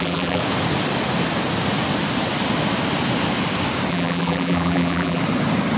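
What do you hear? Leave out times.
A flooded creek rushing over a mill dam.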